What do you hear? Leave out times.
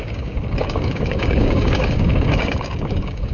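Mountain bike rolling fast down a rocky, gravelly trail.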